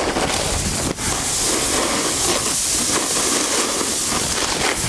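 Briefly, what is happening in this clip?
A snowboard sliding and scraping over packed snow at speed, mixed with wind buffeting the microphone.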